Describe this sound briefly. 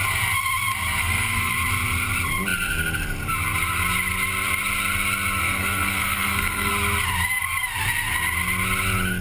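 Nissan 240SX's turbocharged SR20DET four-cylinder engine revving up through the gears.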